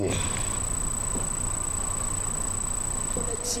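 Steady high-pitched whine over a low, even background hiss: studio room noise in a pause between words. A man's last word fades out just after the start, and new speech begins right at the end as the whine stops.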